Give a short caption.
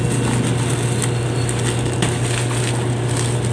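Bubble wrap and a plastic shipping bag crinkling and crackling as hands press and pull at the wrapping of a parcel.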